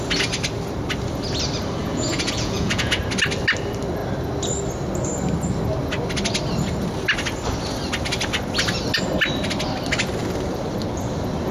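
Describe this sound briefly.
Short, sharp bird chirps scattered irregularly, about ten clear ones plus fainter ones, over a steady low outdoor background noise.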